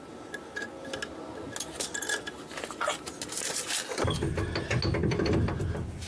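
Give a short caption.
Hand tools working on a truck's front leaf spring and axle: scattered sharp metallic clicks.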